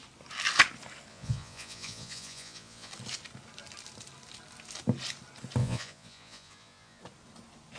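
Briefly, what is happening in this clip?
Grainy dark caviar slime being pulled apart, squeezed and kneaded by hand.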